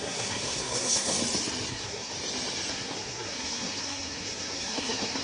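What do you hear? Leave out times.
A passenger train passing close by at speed without stopping: a continuous rushing of wheels on the rails that swells and eases as the coaches go by.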